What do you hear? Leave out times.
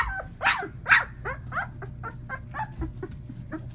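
Litter of two-week-old puppies squealing and yipping over and over.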